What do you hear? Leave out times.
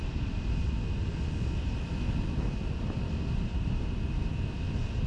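Motorcycle riding at steady cruising speed: the engine's steady drone under heavy wind rumble on the microphone.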